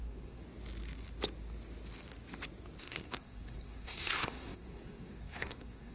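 Soft foam clay crackling and tearing in short, scattered bursts as fingers press it and peel it off its round holder, loudest about three and a half seconds in.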